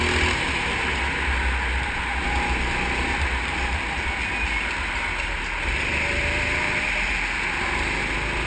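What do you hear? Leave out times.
Go-kart engine running hard on track, its pitch rising and falling again and again as the kart accelerates and slows, over a steady low rumble.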